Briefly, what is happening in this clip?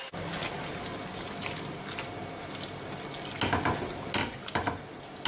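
Chicken livers with carrots and onions sizzling in a frying pan, a steady soft hiss.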